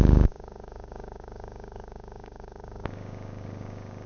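Loud, steady, low electrical hum on a silent film's soundtrack that cuts off abruptly about half a second in, leaving a faint hum and hiss. A single sharp click comes a little after three seconds in.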